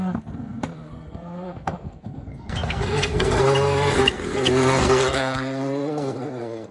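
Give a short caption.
Rally cars at full throttle on a gravel stage, one after another. The engines rev hard, their pitch climbing and dropping with each gear change and lift as the cars pass.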